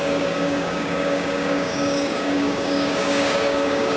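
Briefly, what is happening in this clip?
Rolls-Royce Trent 1000 turbofans of a Boeing 787-8 running at low power as it lines up and rolls slowly on the runway. The sound is a steady, loud engine hum with a whine on top and does not build toward takeoff thrust.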